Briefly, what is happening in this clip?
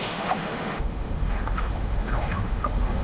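Gentle pond-water ambience, lapping and trickling.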